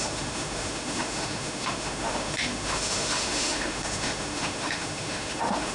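A person chewing a mouthful of sea bass sushi roll close to the microphone: scattered soft, wet mouth clicks, with one sharper click about two and a half seconds in.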